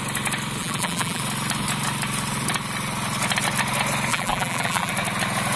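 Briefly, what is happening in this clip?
A mini power tiller's small petrol engine running steadily under load as its rotary tines dig through the soil.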